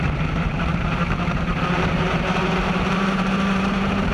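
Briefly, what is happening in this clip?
Raket two-stroke kart engine running at full race revs, heard from onboard the kart.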